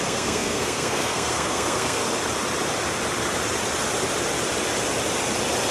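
Steady rushing noise of ocean surf breaking on a beach, with no distinct events.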